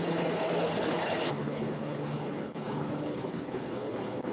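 Boat engine running at a steady pitch, a constant low drone over wind and water noise; the sound shifts abruptly about one and a half seconds in.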